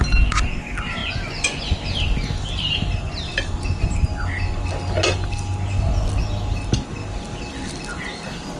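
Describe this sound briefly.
Small birds chirping and calling in short, varied notes, with a few sharp clinks of plates and cutlery.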